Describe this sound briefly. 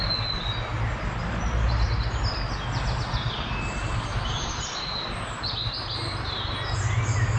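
Many songbirds singing at once in spring woodland: a dense mix of chirps, trills and short whistled phrases overlapping throughout, over a steady low rush.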